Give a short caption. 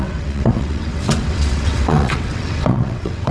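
Heavy butcher's cleaver chopping through goat meat and bone on a wooden chopping block.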